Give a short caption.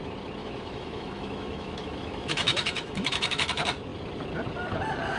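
A turning tool cuts into a large wooden log spinning on a lathe, a harsh scraping that breaks off briefly many times.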